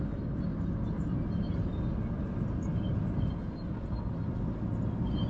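Vehicle driving on a sealed road, its engine and tyre noise heard from inside the cabin as a steady low rumble.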